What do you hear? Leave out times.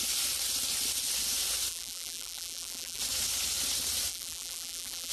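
Burger patties sizzling in their own grease on a Blackstone flat-top griddle: a steady frying hiss.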